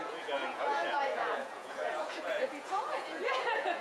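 Indistinct background chatter of several people talking at once, with no clear words.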